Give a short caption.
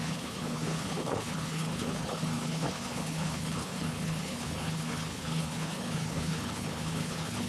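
Motorboat running at speed: a steady low engine drone under the rushing of the churned wake, with wind on the microphone.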